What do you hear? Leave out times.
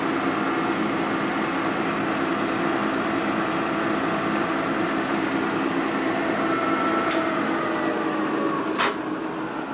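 Milling machine face-cutting an aluminium panhead engine case: the spindle and cutter run steadily through the metal.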